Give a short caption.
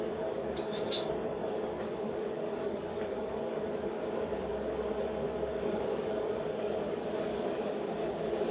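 Steady drone of a blacksmith's forge running.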